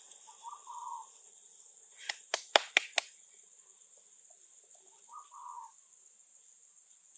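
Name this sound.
insects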